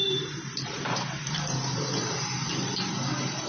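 Cumin seeds sizzling in hot oil in a pan: a steady hiss with scattered small pops and crackles, as the seeds are tempered for a tadka.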